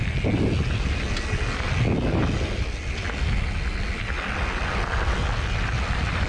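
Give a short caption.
Mountain bike riding a loose gravel trail: a steady low wind rumble on the camera's microphone over the hiss and crunch of tyres on stones, with a few short louder jolts along the way.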